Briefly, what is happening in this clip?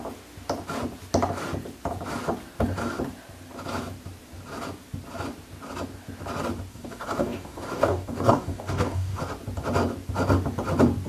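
Old metal bathtub drain being unscrewed from the tub with a drain removal tool turned by hand.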